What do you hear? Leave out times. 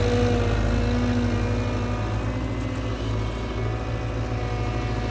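Cat 256C skid steer's diesel engine running steadily as it pulls a Mini Might grader attachment over a dirt road.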